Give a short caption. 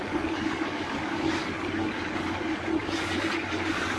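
Wood lathe running with abrasive paper held against a spinning areca-root vase: a steady rushing hiss of sanding over the lathe motor's hum.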